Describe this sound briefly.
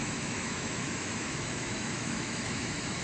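Rubber hose production line machinery running: a loud, steady rushing noise.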